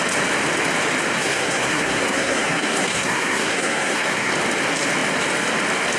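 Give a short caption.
Heavy rain falling steadily and splashing on rock and ground. It eases slightly late on.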